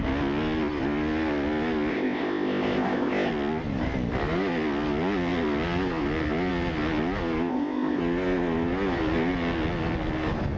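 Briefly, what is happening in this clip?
Yamaha YZ250F's 250 cc four-stroke single-cylinder engine, heard from on board, revving up and falling back over and over as the bike is ridden hard around a motocross track.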